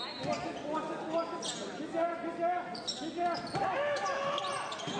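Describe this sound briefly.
Basketball bouncing on a hardwood gym floor during play, with players' and spectators' shouts, all echoing in a large gymnasium.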